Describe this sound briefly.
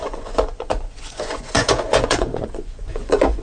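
Clear plastic shrink wrap crinkling and tearing as it is peeled off sealed trading-card boxes, in an irregular run of crackles and sharp ticks, with light knocks of the cardboard boxes being handled.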